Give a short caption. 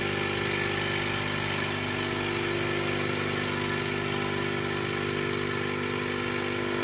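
Vertical mini-mill running at a fairly high spindle speed.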